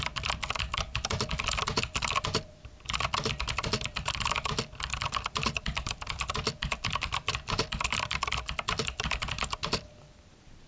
Sound effects > Other mechanisms, engines, machines
Fast Typing
Typing quickly on a Mechanical Keyboard. Recorded using a Pyle PDMIC-78
Clicking, key, Keyboard, Mechanical, Tapping, Typing